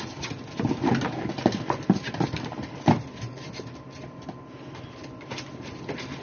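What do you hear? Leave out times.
Ferrets scrabbling and digging in a plastic wading pool heaped with snow: irregular scratches, knocks on the plastic and soft crunching of snow, with brief clusters of louder knocks.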